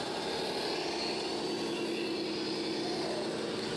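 Tamiya 1/14 scale RC tractor truck's onboard sound unit playing a steady diesel engine sound as the truck drives.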